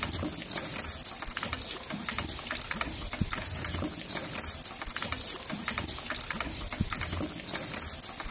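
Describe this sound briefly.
Hand pump being worked by its handle: water gushing from the spout into a concrete basin, with many irregular clicks and knocks from the pump's moving parts.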